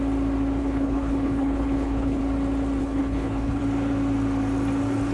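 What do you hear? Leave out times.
Excavator's diesel engine running steadily at constant speed: a loud, unchanging drone with a steady low rumble, its pitch holding level throughout.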